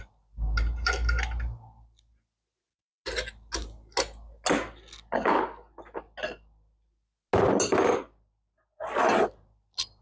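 Steel bearing-puller parts clinking and clunking as they are unscrewed, lifted off a differential and set down on a workbench: a run of separate metal knocks, the loudest about seven and a half seconds in. A short low buzz sounds about half a second in.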